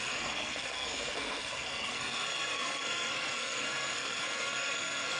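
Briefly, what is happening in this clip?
Electric hand mixer running steadily, its beaters whipping thick sweet potato pie filling in a bowl.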